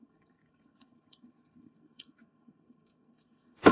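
A man drinking from a plastic bottle: faint gulps and small liquid sounds. Near the end there is a single sudden loud knock.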